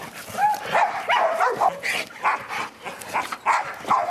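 Rottweiler giving a rapid series of short barks and yelps, some bending up and down in pitch, excited during play.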